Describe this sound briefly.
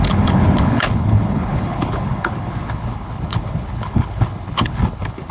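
Scattered sharp plastic clicks and rattles as wiring-harness connectors are unplugged from the back of a removed dashboard climate-control panel.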